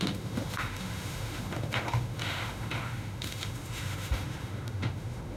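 Handling noise from a handheld CCTV test meter and its cables: a quick cluster of small clicks at the start, a soft scrape about two seconds in and a few faint ticks, over a faint steady low hum.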